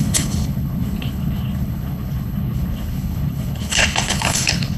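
Paper sticker sheets being handled: a light tap about half a second in, then a brief cluster of rustles and clicks near the end, over a steady low hum.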